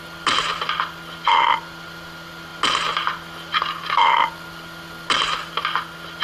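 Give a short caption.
A plastic pet food bowl knocking and scraping on a stone counter as a cat and a parrot push at it while eating: sharp irregular clacks, some in quick pairs, with a few faint clicks between, over a steady background hum.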